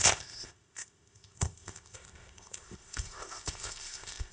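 Clear plastic tape crinkling and crackling as a hand presses and smooths it flat over paper, with sharp crackles near the start and again just under one and a half seconds in, then a run of softer crackling.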